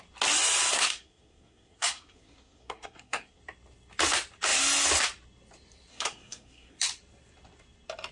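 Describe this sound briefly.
DeWalt cordless drill-driver backing out screws from a projector's metal shield.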